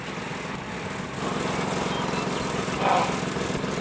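A steady low rumbling noise with a fast flutter, a little louder from about one and a half seconds in, with a short higher-pitched sound about three seconds in.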